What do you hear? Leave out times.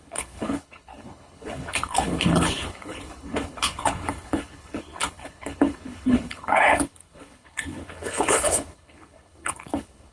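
Close-miked chewing of pork curry and rice eaten by hand.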